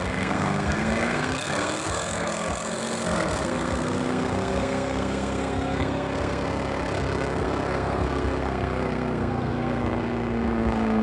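A car's engine is held at high revs through a burnout, with its rear tyres spinning on the asphalt. The revs climb, drop sharply about three and a half seconds in, then hold high and steady before falling off near the end.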